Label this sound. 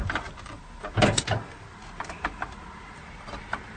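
car door lock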